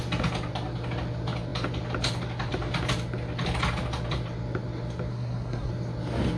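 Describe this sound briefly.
Keypad buttons on a handheld TV signal analyzer clicking as they are pressed again and again, an irregular run of short clicks, over a steady low hum.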